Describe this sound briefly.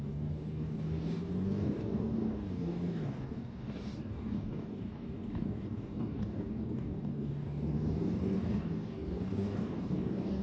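Audi A4's turbocharged TFSI four-cylinder, heard from inside the cabin, pulling and easing off. Its note climbs and drops back several times, with steady stretches between. It breathes through a high-flow catalytic converter and 3-inch downpipe.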